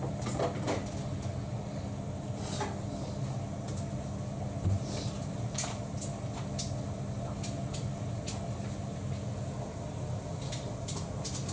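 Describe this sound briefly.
Cats eating from food bowls: scattered small crunches and clicks with an occasional clink of a bowl, over a steady low hum.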